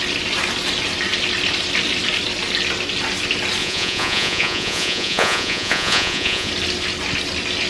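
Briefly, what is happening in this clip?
Breaded cod fillets shallow-frying in oil in a cast-iron skillet: a steady, even sizzle.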